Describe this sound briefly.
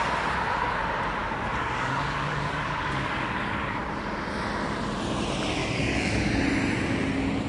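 Passing motor traffic.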